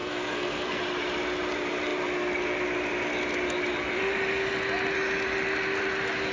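Large-scale model trains running past on a layout, a steady low motor hum and rolling wheel noise over the hubbub of a crowded exhibition hall; the hum shifts slightly higher about four seconds in.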